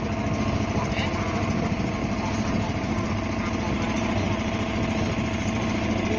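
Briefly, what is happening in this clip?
The engine of a small wooden boat running steadily under way, loud and at an even pitch throughout.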